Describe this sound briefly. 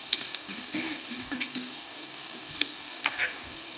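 Meat, onions and jalapeño slices sizzling on the hot grill plate of an electric hot pot and grill, a steady hiss with scattered clicks of a metal fork on the plate.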